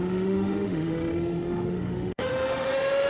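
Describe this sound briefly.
Racing superbike engines running hard on the circuit. One engine note climbs slowly in pitch.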